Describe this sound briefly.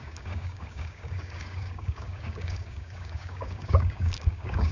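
Choppy waves splashing against and over a sea kayak's bow, with wind buffeting the microphone as a constant low rumble.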